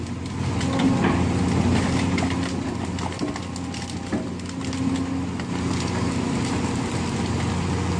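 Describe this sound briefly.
Hydraulic excavator's diesel engine running steadily while its bucket tears apart a beaver dam, sticks cracking and splintering, with water rushing through the breach.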